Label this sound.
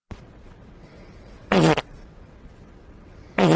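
fart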